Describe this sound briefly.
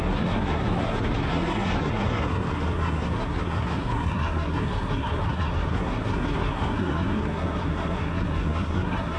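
Tank engine running steadily with a low rumble.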